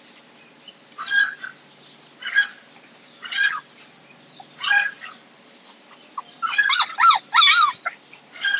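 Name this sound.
puppy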